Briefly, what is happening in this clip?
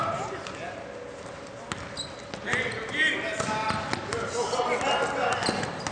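Basketball game sounds: several voices shouting and calling over one another, with a basketball bouncing on the court in short knocks throughout.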